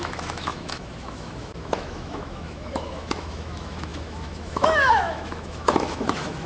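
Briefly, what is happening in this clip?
A tennis rally on a clay court.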